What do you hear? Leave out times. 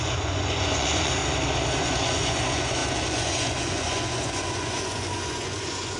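A freight train hauled by diesel locomotives goes by with a steady low rumble.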